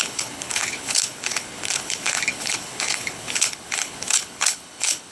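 Plastic 3x3 Rubik's Cube layers clacking as they are turned, a quick, irregular run of sharp clicks as the corner-flipping moves R' D' R D are repeated. The clicking stops about five seconds in.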